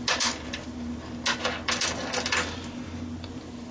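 Small parts clicking as they are handled: a black skateboard wheel and steel ball bearings knocking together and against a metal workbench, two sharp clicks about a third of a second in and a few lighter ones around the middle. A faint steady hum runs underneath.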